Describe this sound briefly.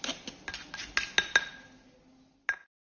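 A stone pestle grinding wet spice paste in a stone mortar.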